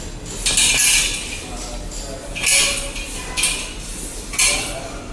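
Metal chain leash clinking and rattling against a stainless-steel exam table as a puppy shifts about, in a handful of short bursts roughly a second apart.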